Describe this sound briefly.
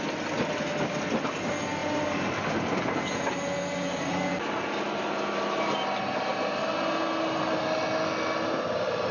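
A heavy earthmoving machine works the road.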